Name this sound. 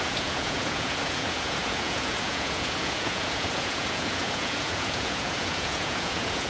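rain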